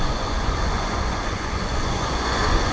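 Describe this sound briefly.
Wind rumbling on the microphone over the steady wash of breaking surf.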